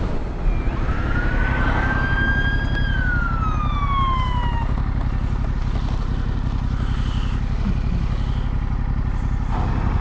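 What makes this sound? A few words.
motorcycle engine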